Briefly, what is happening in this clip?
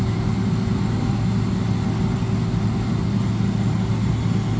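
Cabin noise of a Boeing 777-300ER taxiing, heard from inside beside the wing: a steady low hum from its GE90-115B engines at idle thrust, with a few steady tones in it. A faint high whistle falls slowly in pitch in the last part.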